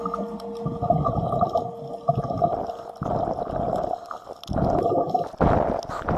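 Underwater camera audio: muffled water gurgling and crackling, with irregular swells of bubbling noise.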